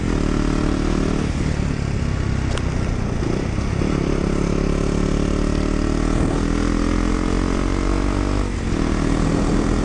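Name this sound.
motorcycle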